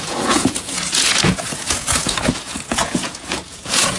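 Cardboard box flaps being pulled open and crumpled brown kraft packing paper rustling and crinkling as hands dig through it. It comes in irregular bursts, loudest about one and a half seconds in.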